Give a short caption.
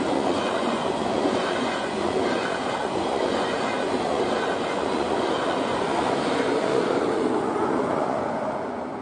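DB class 401 ICE 1 high-speed train approaching and passing at speed.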